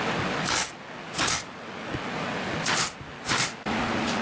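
Four short, sharp hissing snaps in two pairs, then a dull knock near the end.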